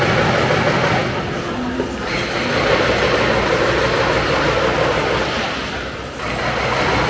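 A train running past with a loud, steady rumble that dips briefly twice and eases off near the end.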